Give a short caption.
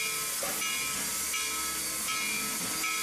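Western Maryland Scenic Railroad 734, a 2-8-0 steam locomotive, hissing steam as it stands on a turntable.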